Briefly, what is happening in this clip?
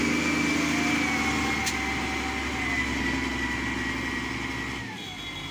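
Wheel loader's diesel engine working in avalanche snow.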